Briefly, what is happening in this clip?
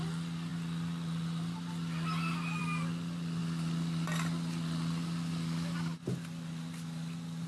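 A steady low hum throughout.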